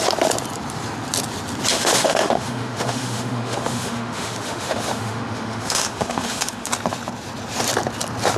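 Shop rag rubbing and wiping a removed piston and connecting rod, with the parts handled and shifted on cardboard: irregular short bursts of rustling and scraping, loudest about half a second and two seconds in.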